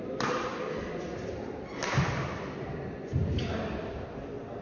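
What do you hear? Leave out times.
Badminton rally.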